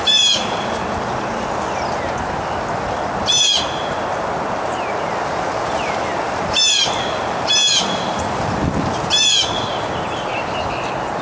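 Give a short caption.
A bird calling.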